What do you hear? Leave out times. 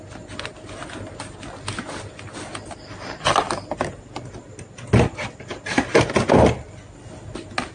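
Paper-covered cardboard boxes being handled and pressed onto a wall to stick them in place.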